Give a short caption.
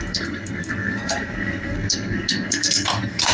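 Cooking oil heating in a karahi, crackling with scattered small pops over a steady low hiss as it comes up to frying heat.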